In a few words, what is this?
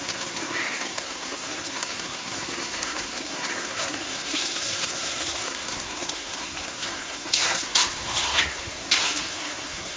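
background noise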